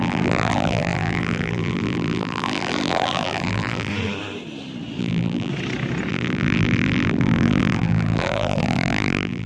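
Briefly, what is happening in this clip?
Motocross dirt bikes racing on the track, several engines revving up and down through the gears and overlapping.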